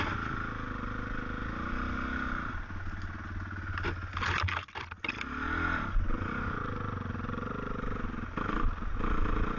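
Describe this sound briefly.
Dirt bike engine revving as it is ridden across grass, its pitch rising and falling again and again as the throttle opens and closes, heard from a helmet-mounted camera.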